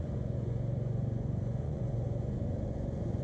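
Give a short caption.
Small petrol engine of a cylinder (reel) lawn mower running at a steady speed while mowing.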